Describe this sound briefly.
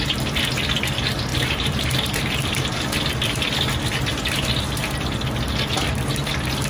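Steady rush of a gas wok burner, with a light sizzle of pumpkin slices frying in the oil and a few small clicks as more slices go in.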